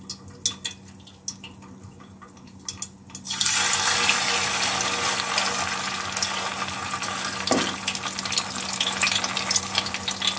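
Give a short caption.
Patties of chicken kuku mixture (shredded chicken, grated potato and egg) frying in hot oil in a nonstick pan.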